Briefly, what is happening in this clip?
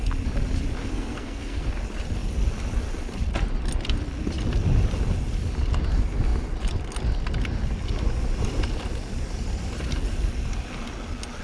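Mountain bike running down rocky singletrack: a steady rumble of wind and tyres over dirt and rock.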